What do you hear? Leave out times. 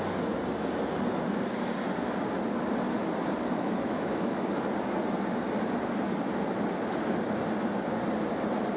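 Madrid Metro Serie 2000B train entering the underground station and braking along the platform to a stop. A steady loud rumble of wheels and running gear.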